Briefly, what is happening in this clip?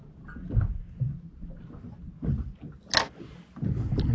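Open-air ambience on a small boat: uneven wind rumble on the microphone and water lapping at the hull, with a couple of sharp clicks.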